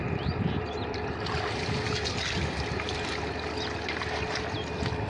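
Shallow water sloshing and splashing as a hand net on a bamboo frame is swept through it and men wade, with wind rushing on the microphone and a faint steady hum underneath.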